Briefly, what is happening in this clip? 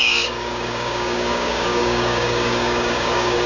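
Bench-top electric disc sander running steadily, with a wooden spoon pressed against the sanding disc in short scratchy passes.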